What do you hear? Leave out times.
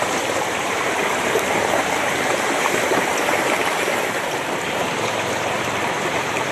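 Shallow river flowing fast over stones.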